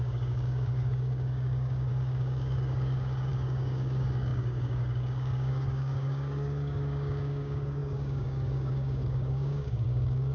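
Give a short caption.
Snowmobile engine running steadily at low speed while towing snow tubes, heard from on board the sled.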